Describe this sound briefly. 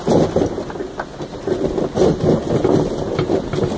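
Steel tire chain being worked over a garden tractor's rear tire by hand: irregular light clinks and scrapes as the links are pulled across the tread to take up slack.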